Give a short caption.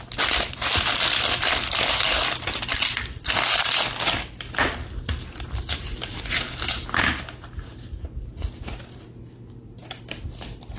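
Plastic toy wrappers crinkling and being torn open by rubber-gloved hands, in bursts with short quiet pauses between.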